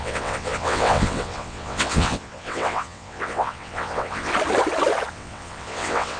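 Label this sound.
water splashing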